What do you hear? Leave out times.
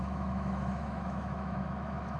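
1979 John Deere tractor's diesel engine running steadily as the tractor drives past.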